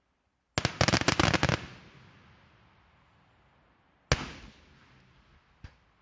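Daytime aerial fireworks bursting: a rapid string of sharp bangs lasting about a second, then a single loud bang with a long echoing tail a few seconds later, and a fainter bang near the end.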